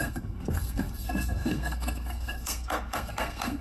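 A hand stone grinding roasted shea nuts on a flat grinding stone, rubbing and scraping, with a quick run of sharp stone-on-stone knocks near the end.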